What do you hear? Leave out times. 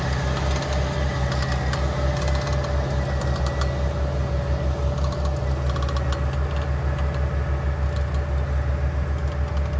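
Massey Ferguson 8130 tractor's diesel engine running steadily under load as it pulls a disc plough through the soil, with a steady whine over the engine note.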